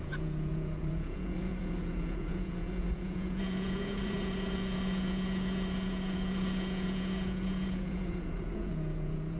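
Doosan 4.5-tonne forklift engine running while the truck drives, heard from the driver's seat. Its note rises a little about one and a half seconds in, holds, and settles back about a second before the end. A higher, thin whine rides over it through the middle seconds.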